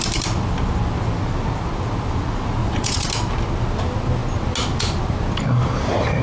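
Hand ratchet wrench clicking in two quick runs of about five clicks each as it is swung back on a bolt in a 5.7 Hemi's cylinder head, its pawl catching properly. Two sharper single clicks follow close together about four and a half seconds in.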